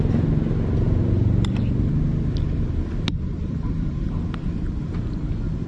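Steady low rumble of road traffic going by. Over it come a few sharp clinks of a metal spoon against a ceramic bowl, about one and a half to four and a half seconds in.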